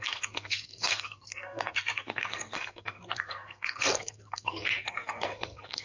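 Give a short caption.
Close-miked chewing and crunching of fried quail: many sharp, irregular crunches as the meat and small bones are bitten and chewed.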